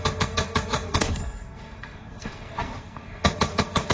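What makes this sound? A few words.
airsoft gun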